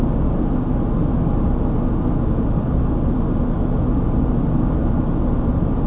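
Steady low hum and rushing background noise that holds at one level throughout, with no distinct events.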